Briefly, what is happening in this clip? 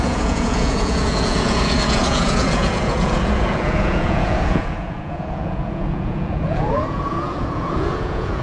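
Electric dirt bike motors whining, the pitch sliding up and down with the throttle, over a steady rush of wind and riding noise.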